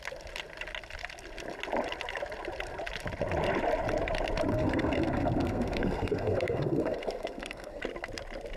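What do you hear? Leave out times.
Underwater ambience picked up by a submerged camera.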